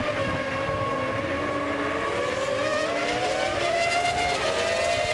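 Formula One cars' 3-litre V10 engines running at high revs, heard through the race broadcast's trackside microphones. Their pitch rises steadily as they accelerate, dips once about four and a half seconds in, then climbs again.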